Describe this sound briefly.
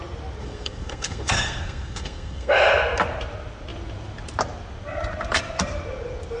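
Ford C-Max lithium battery cells and their busbars being pushed together by hand: sharp metal clicks and knocks.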